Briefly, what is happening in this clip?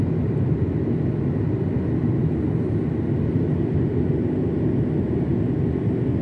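Jet airliner's engines and airflow heard from inside the passenger cabin during the climb after takeoff.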